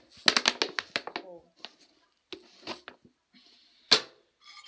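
A few words of speech, then light clicks and knocks of a plastic jar of sugar being picked up and handled, with one sharp click about four seconds in.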